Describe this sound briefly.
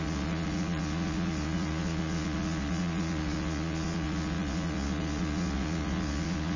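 Steady electrical hum with a constant hiss and nothing else: no sound from the pictured scene is heard.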